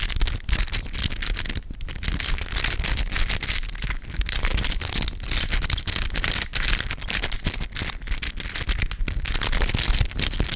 Sound effects > Objects / House appliances
Subject : Handling noises of a Fidget toy, a infinity cube thing. Date YMD : 2025 06 08 Location : Albi 81000 Tarn Occitanie France. Indoors Hardware : Tascam FR-AV2, Rode NT5. Weather : Night time Processing : Trimmed in Audacity.